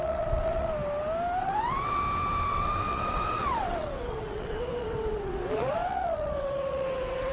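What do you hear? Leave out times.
Brushless motors and props of a 5-inch FPV quadcopter whining in flight, with wind rumble underneath.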